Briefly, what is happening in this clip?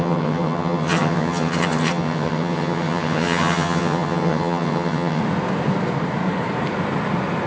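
Stock 2003 Toyota Camry's engine and road noise heard inside the cabin, a steady hum while driving with no clear rev.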